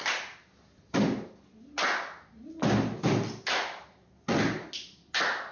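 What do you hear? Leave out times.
Hands clapping and patting the lid of a wooden trunk in a short rhythm that repeats over and over.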